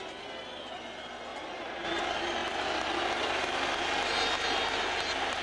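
Large football crowd cheering, growing louder about one and a half seconds in: the reception for the teams coming out onto the pitch.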